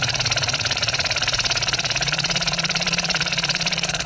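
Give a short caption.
Light helicopter's engine and rotor running steadily, a pitched drone with a fast regular pulse. The pitch rises slightly in the later part.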